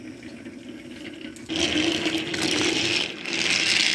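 Small electric motor of a battery-powered toy train running with a steady hum. From about two seconds in, a much louder rushing noise from the train close to the microphone takes over; it breaks off briefly and then returns.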